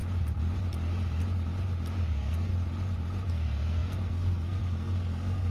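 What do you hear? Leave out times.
Side-by-side UTV's engine running steadily while its 4,500 lb electric winch pulls under heavy load.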